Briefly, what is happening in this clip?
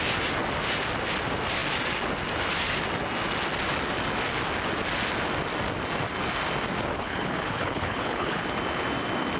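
Loud, steady wind rush over a wing-mounted camera on a ParkZone Habu electric ducted-fan RC jet in flight.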